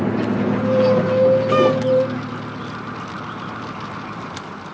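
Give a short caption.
Low rumble of a bus.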